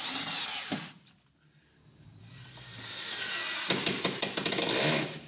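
A hand-held cordless driver running against fuel-line hardware under a car. It is loudest in the second half, with a dense rattle of clicks.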